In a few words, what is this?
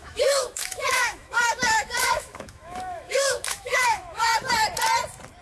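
cheerleaders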